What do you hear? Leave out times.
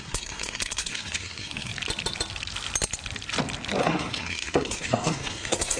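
Kitchen work at a counter: stirring and scraping in a bowl, with small clicks and a few soft knocks of utensils and dishes.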